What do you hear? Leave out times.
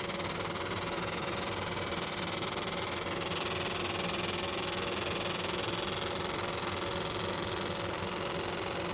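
60-watt MOPA fiber laser engraver marking stainless steel.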